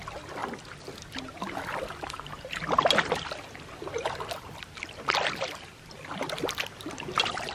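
Kayak paddle strokes in lake water: the blades dipping and pulling in swells about every two seconds, with water splashing and trickling off the paddle.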